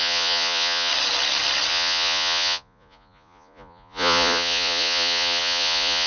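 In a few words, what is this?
electric ratchet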